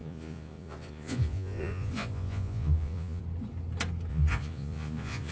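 Clicks, knocks and handling noise of a computer case side panel being unscrewed and taken off, over a steady low hum.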